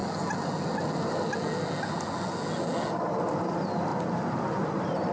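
A bird giving a run of about six short, clipped calls roughly half a second apart, over a steady outdoor background hiss.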